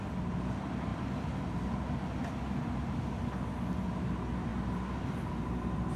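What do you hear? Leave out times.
JCB 3DX backhoe loader's diesel engine running steadily while the backhoe digs.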